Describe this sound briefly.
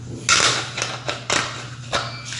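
Knife blade scraping paint off the plastic housing of a System Sensor smoke detector, in many short, irregular strokes.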